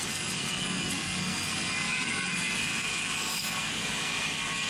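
Small offset printing press running steadily, its shaft of numbering heads turning: an even mechanical whir with a low hum.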